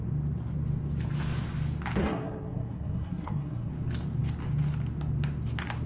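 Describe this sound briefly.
Boning knife working meat off an elk's femur: scattered short clicks and scrapes over a steady low hum.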